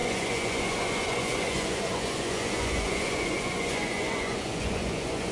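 Super-typhoon wind blowing against a building: a loud, steady rush with a high whistle that fades and returns as the gusts rise and fall.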